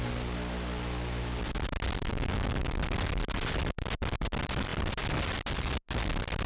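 Loud, even static hiss of an analog FPV video link recorded through the goggles' DVR, with a low buzz under it for the first couple of seconds. The hiss cuts out abruptly several times in the second half as the video signal breaks up.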